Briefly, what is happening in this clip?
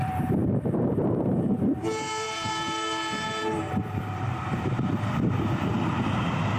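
A level-crossing warning alarm alternates between two tones.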